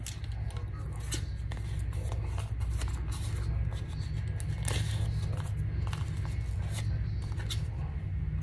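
Scissors snipping through a paper envelope, a series of short irregular cuts with paper rustling between them, over a steady low hum.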